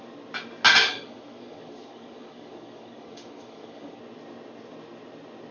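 Hard objects clattering on a bathroom countertop: a light click, then one loud knock about half a second in, and another knock near the end, over a steady low hum.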